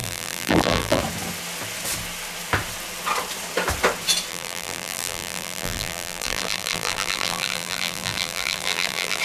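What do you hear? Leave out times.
A roux-based milk and cream sauce sizzles in a hot pan.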